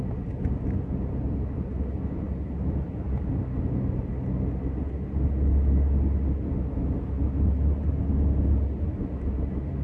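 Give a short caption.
Road and engine noise from inside a moving car's cabin.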